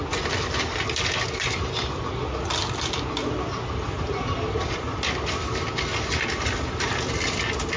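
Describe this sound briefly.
Irregular light clicks and knocks of kitchen items being handled, over a low steady hum.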